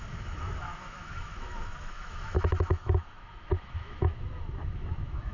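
Wind rumbling on the microphone with faint voices of beachgoers. About two and a half seconds in comes a quick run of sharp knocks, then two single knocks.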